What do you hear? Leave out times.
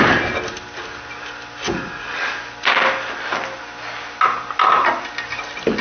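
Metal knocks and clanks as a rear trailing arm is worked up into its mount under the car.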